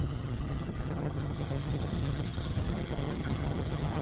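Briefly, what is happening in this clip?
Bajaj Pulsar 180's single-cylinder engine running steadily while the motorcycle is ridden, with wind rushing over the microphone.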